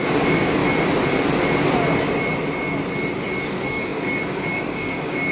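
Steady, loud vehicle engine noise: a low rumble with a constant high-pitched whine over it.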